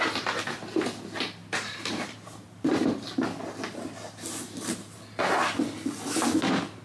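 Packaging being handled as a pair of sandals comes out of its box and cloth dust bag: irregular bursts of rustling with a few light knocks.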